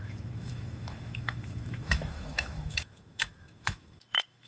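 Stone pestle pounding ginger and garlic in a stone mortar: a run of sharp knocks, about two a second, growing louder toward the end, the last one with a brief ring.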